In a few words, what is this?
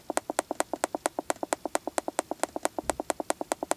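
scan tool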